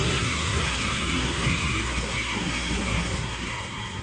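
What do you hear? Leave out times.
JCB wheel loader running under a steady rushing noise with a low rumble as it drives away over the hail-strewn road.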